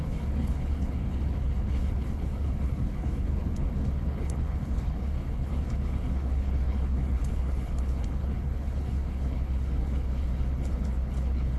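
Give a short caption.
Car cabin road and engine noise while driving: a steady low rumble.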